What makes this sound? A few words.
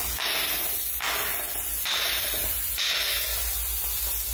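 glass bottle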